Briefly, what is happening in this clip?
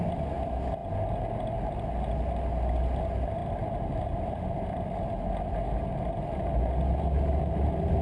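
Steady rush of wind and road rumble picked up by a bicycle-mounted GoPro Hero 2 HD while riding in city traffic.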